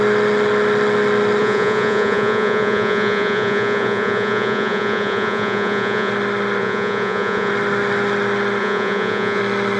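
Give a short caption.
Rotax 582 two-stroke twin engine of a Buckeye powered parachute, with its propeller, running steadily at high power.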